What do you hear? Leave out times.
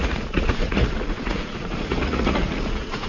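Mountain bike ridden fast down a steep trail of loose rock: the tyres crunch and clatter over stones and dirt, and the bike rattles with a dense run of knocks from the impacts.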